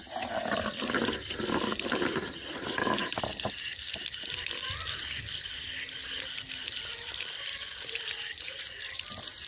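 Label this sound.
running water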